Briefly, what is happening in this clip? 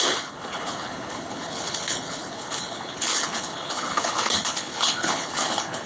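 Old, rigid refractory cement being broken and pulled by gloved hands off a ceramic fiber (Kaowool) forge lining: irregular cracking and clicking as pieces come away, with soft rubbing in between.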